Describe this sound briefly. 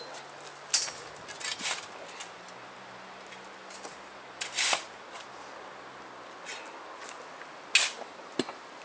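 Metal-on-metal hammer strikes on railway track hardware: sharp, irregular clanks, some with a short ringing tone, during hand track-laying work.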